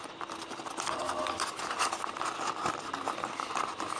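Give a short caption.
Origami paper being folded and handled.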